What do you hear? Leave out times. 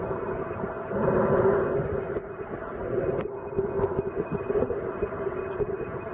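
Steady mechanical drone heard underwater: a continuous hum with one strong low tone and fainter higher tones over a noisy wash.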